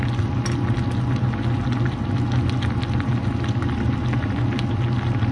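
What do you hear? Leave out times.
Udon broth boiling in a stainless steel pan on an electric cooktop: a steady low rumble with small bubbling ticks and a thin steady whine.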